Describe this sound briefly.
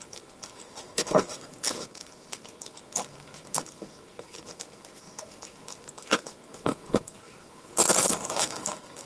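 Close-up eating of golgappa (pani puri).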